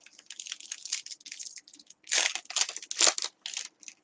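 A stack of trading cards being handled, the cards sliding and scraping against one another in quick dry rustles from about half a second in, loudest around two and a half to three and a half seconds in.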